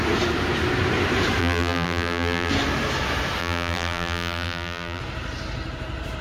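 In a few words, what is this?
metro train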